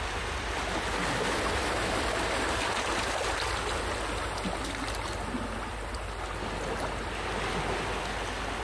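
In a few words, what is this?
ocean waves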